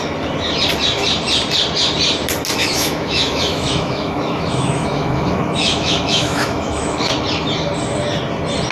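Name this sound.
birds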